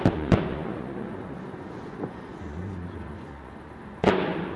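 Aerial firework shells bursting. Two sharp bangs come in quick succession at the start, a faint one about two seconds in, and a louder one with an echoing tail about four seconds in.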